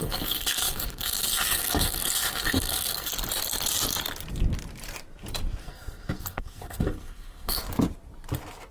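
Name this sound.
plastic wrapping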